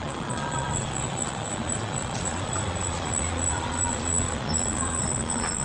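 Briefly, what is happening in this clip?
Battery-powered ride-on toy jeep rolling along a concrete footpath.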